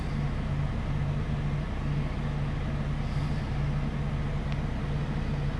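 Car engine running at low speed, heard from inside the cabin as a steady low hum with an even drone beneath.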